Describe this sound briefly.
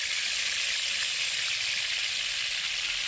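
Sliced potatoes frying in hot oil in a kadai, a loud, steady sizzle as more slices go into the pan.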